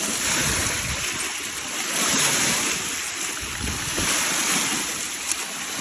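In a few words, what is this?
lake waves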